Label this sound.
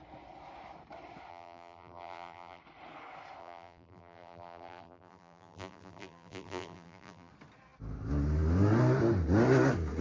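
motorcycle engine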